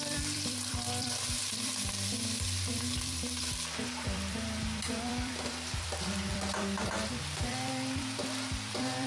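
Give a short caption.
Food sizzling in a hot pan and being stirred, with frequent scraping clicks of the utensil against the pan.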